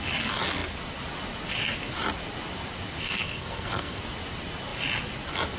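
Yellow garden slug (Limax flavus) feeding, its rasping mouthparts scraping at food: about seven short, dry scrapes, several coming in close pairs.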